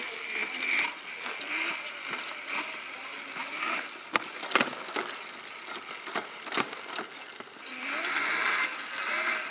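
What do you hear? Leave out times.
A 1500-watt brushless electric scooter being ridden over pavement: its frame and suspension rattle and clatter with many sharp knocks, over a motor whine that rises and falls with speed.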